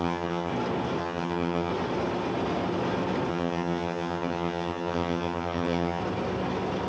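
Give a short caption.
DSB class MH diesel-hydraulic shunting locomotive running along the line, heard from inside its cab: a steady drone from the engine and transmission, mixed with wheel-on-rail noise.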